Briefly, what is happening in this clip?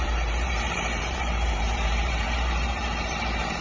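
Fiat 60C crawler tractors' engines running steadily under load while working a field in ploughing.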